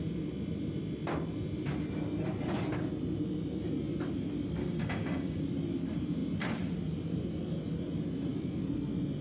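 Steady low workshop rumble with a handful of sharp knocks and clanks scattered through, the loudest about two-thirds of the way in.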